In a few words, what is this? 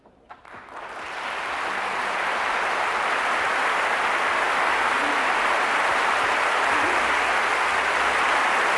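audience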